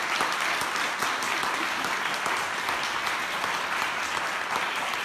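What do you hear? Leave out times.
Loud, steady applause from an audience, many people clapping at once.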